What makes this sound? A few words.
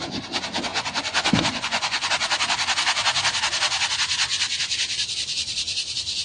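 sieve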